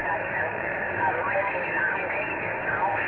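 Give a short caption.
A man's voice from a distant 11-metre CB station in England, received by long-distance skip and heard through the receiver's speaker: thin and tinny, carried over a steady bed of static and hiss. The receiving operator calls the signal really good and copies all of it.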